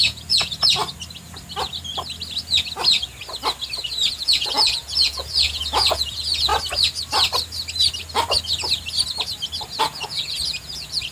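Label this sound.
chicks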